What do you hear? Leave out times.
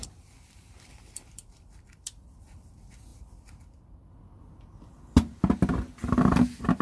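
Pliers on a spring hose clip.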